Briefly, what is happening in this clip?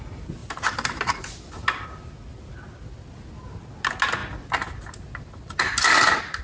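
Handling noise from a die-cast scale model motorcycle turned in the hands.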